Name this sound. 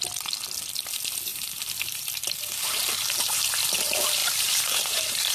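frying eggs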